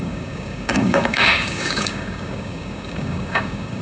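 A few light metallic clicks and taps as a hard disk's removed read/write head arm is handled and set down on a wooden desk, the sharpest click about one and a half seconds in.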